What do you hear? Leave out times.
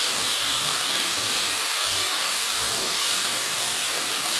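Garlic paste sizzling steadily in hot oil in a steel kadai as it is stirred with a slotted spoon, frying toward light brown.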